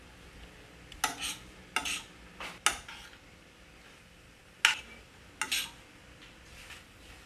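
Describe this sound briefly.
A metal spoon scraping and knocking against a stainless steel frying pan while stirring, in irregular sharp clinks.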